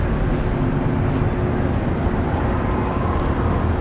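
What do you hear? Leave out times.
Road traffic on a city street: cars and taxis passing in a steady low rumble.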